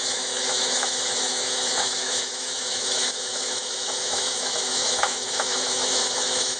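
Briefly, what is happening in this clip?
Ground beef sizzling steadily in olive oil in a hot frying pan, with a few light taps of a plastic spoon against the pan as the meat is broken up, over a steady hum.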